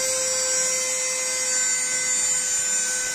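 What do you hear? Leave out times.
Cordless handheld mini vacuum cleaner's small electric motor running with a loud, dental-drill-like whine as it sucks up loose ballast. Its pitch sags slowly through the run because the motor is slowing on a battery that was not charged before use.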